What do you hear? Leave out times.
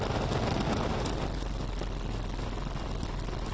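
Diamond HK36 Super Dimona motor glider's piston engine and propeller droning steadily in flight.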